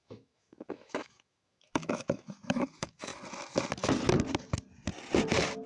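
Close handling noise: rustling, scraping and sharp knocks as a phone is moved about. It starts about one and a half seconds in and is loudest just before the end.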